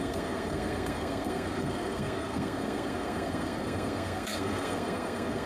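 Steady low background hum in a small room, with a few faint ticks in the first two seconds and one sharp click about four and a half seconds in.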